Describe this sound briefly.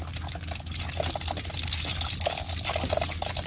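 Cooking oil heating in a large wok.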